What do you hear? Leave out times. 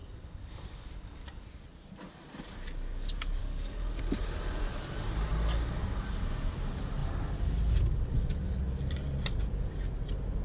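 Cabin sound of a Ford S-MAX AWD with its PowerShift gearbox pulling away and accelerating: steady engine and tyre rumble that rises after a brief lull.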